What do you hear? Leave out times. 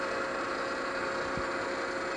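Milling machine spindle running steadily as it spins an edge finder: a steady whir with a few fixed tones.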